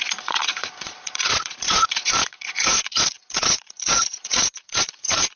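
Wood screws being turned by hand into a plywood speaker-cabinet back panel: a run of short scraping twists, about two a second, some with a faint squeak.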